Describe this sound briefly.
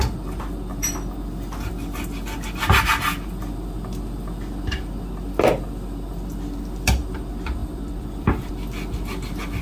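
Kitchen knife slicing raw pork on a bamboo cutting board.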